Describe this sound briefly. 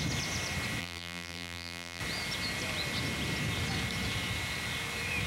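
Small birds chirping in many short, quick calls over a steady low rumble.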